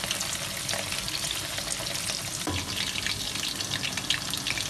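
Chicken kofta balls deep-frying in hot oil in a metal karahi: a steady sizzle with many small crackling pops.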